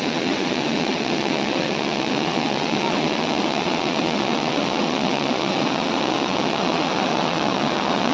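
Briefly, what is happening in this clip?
Muddy floodwater pouring through a breached river embankment and across a road, a loud, steady rush of water.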